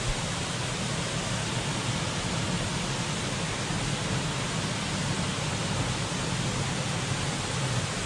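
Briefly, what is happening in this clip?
A rain-swollen stream rushes over rock ledges in a waterfall cascade, a steady, even rush of water with no change throughout.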